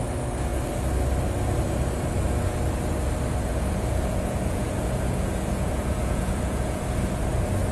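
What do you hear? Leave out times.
Steady hum of running building machinery with an uneven low rumble underneath and a few faint steady tones in it.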